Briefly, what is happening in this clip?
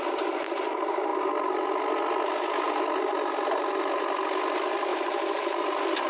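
Diesel engine of a JCB 3DX backhoe loader running steadily as it digs and dumps soil, with scattered clatters and knocks of soil and stones landing in a tractor trolley.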